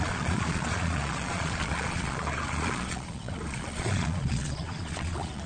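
Shallow muddy water sloshing and dripping as water weeds are pulled up out of it by hand, with scattered small splashes and ticks. Wind rumbles on the microphone throughout.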